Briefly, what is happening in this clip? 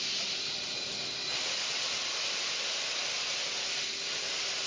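Steady machine hiss with a constant hum underneath.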